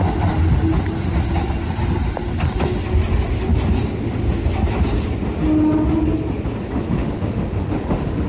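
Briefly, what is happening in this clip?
Seibu 4000 series electric train pulling out of the station: a low running hum with wheels clacking over rail joints, fading as the train moves away.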